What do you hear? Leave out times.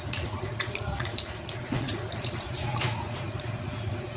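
Wooden spoon stirring pork and broth in a stainless pot as pork blood is mixed in, the liquid sloshing with many small splashes and clicks.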